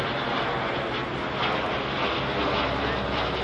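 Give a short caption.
Dash 8 twin-turboprop aircraft flying overhead: a steady drone of its propellers and turboprop engines with a low hum underneath.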